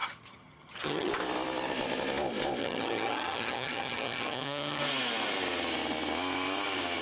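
Petrol chainsaw jumping to loud running at high throttle about a second in. Its engine pitch rises and falls midway, as the throttle is worked or the chain meets the work.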